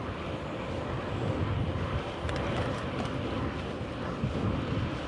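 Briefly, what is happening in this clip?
Wind rushing and buffeting on the microphone of a handlebar-mounted camera on a moving bicycle, a loud, steady, rumbling noise that swells and dips.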